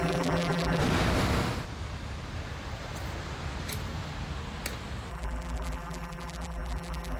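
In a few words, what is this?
traffic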